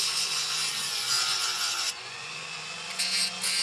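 Small handheld rotary tool running and grinding into the plastic hub of a computer fan to get at the motor's permanent magnet. The motor hums steadily while the grinding is louder in the first two seconds and again near the end, lighter in between.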